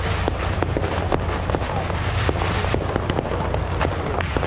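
Firecrackers popping at irregular intervals, several a second, over the hubbub of a crowd and a steady low rumble.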